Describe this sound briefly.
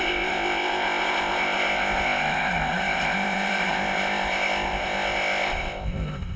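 VW Golf R's turbocharged four-cylinder through a Borla exhaust, accelerating hard on track.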